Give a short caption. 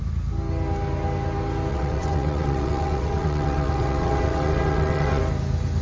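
Diesel locomotive approaching, its engine rumble growing steadily louder as it draws close.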